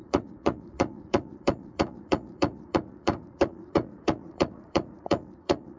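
Steady hammer blows, about three a second, driving a new rubber bushing into the steering idler arm mount; the blows stop shortly before the end.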